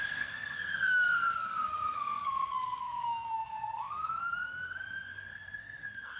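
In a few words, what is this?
siren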